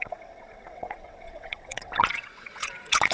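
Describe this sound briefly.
Pool water gurgling and sloshing, heard muffled through a submerged camera.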